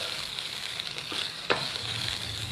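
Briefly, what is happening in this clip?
Garlic rice sizzling in hot oil in a non-stick pan while a wooden spoon stirs and scrapes through it, mixing in soy sauce, salt, pepper and green onions, with small clicks of the spoon throughout.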